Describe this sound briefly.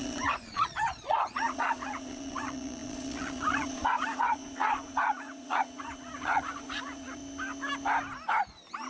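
Electric pressure washer's motor and pump running in four spells. Each spell starts with a rising hum and ends with a falling one. Dogs bark and yap over it throughout.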